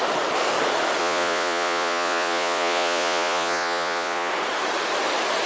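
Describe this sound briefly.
Steady rush of river water pouring over a low weir.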